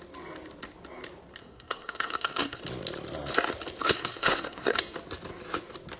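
A foil Mosaic football cello pack wrapper being torn open and crinkled by hand, in quick, irregular crackles.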